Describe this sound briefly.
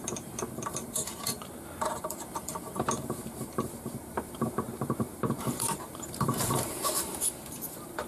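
Hex driver turning small screws into the chassis of an RC 4x4 crawler kit: irregular light clicks and scrapes of metal on metal.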